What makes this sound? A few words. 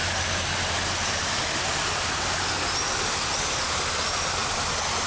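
street ambience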